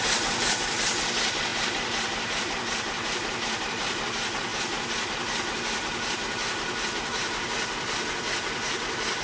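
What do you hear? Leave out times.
Rapier loom weaving headscarf cloth at full speed: a rapid, even mechanical clatter, beat after beat, with a steady machine whine underneath.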